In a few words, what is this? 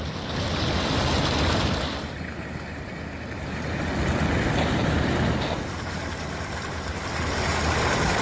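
wind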